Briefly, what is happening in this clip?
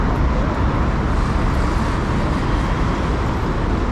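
Steady city street traffic noise, a continuous rumble of passing vehicles.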